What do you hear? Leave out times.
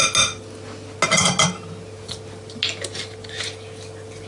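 A metal teaspoon clinks several times against the rim of a mixing bowl with a short ring after each tap.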